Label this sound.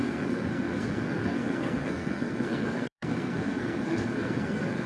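boiling pot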